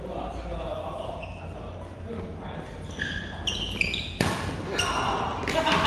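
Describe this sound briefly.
Badminton rally: rackets striking the shuttlecock in sharp, irregular hits, with sneakers squeaking on the wooden gym floor, all ringing in the echo of a large hall.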